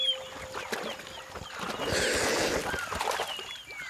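Water splashing and wings flapping as black vultures scramble on a floating caiman carcass, with the loudest burst of splashing about two seconds in. Small birds chirp in the background.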